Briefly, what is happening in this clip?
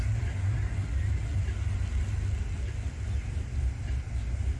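Chevrolet Camaro idling at the drag-strip starting line with a steady low rumble, with no revving while it is staged.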